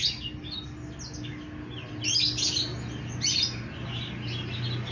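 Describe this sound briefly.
Caged oriental magpie-robin (kacer) singing freely: bursts of short, sharp chirping notes with pauses between phrases, over a low steady hum.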